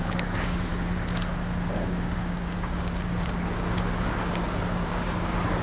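A steady low mechanical hum over outdoor background noise, with a few faint clicks.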